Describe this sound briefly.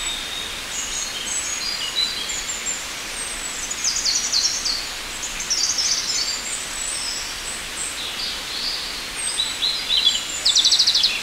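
Small birds chirping and trilling, many short high calls overlapping one another throughout, over faint steady background noise.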